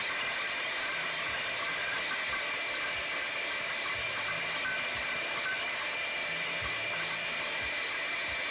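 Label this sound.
hand mixer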